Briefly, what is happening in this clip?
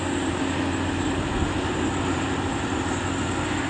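Rice combine harvester running steadily while cutting through the crop: an even engine drone with a low hum and a faint high whine over it.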